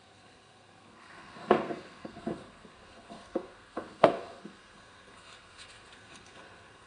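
A small wooden pot knocking against a wooden tabletop as it is handled, about six sharp knocks over some three seconds starting about one and a half seconds in, the first and one near the end loudest.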